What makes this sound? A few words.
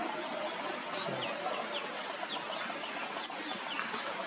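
bird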